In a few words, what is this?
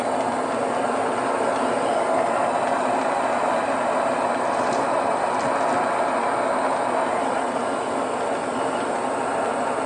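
vacuum motor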